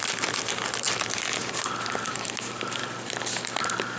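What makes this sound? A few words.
plastic film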